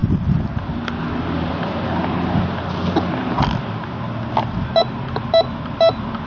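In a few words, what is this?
metal detector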